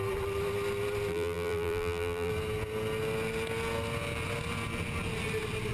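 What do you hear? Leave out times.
Suzuki GSX-R600 inline-four engine running hard at high revs on track.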